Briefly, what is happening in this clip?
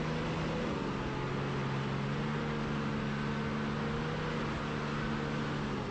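A 4x4 vehicle's engine running steadily under load. Its note shifts up and down a little.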